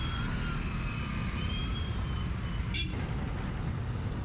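Steady rumble of road traffic on a busy town street, with a thin wavering high tone through the first two seconds and a single sharp click about three seconds in.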